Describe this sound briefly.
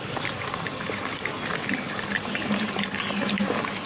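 A puppy licking and chewing food, heard as faint, scattered small wet clicks.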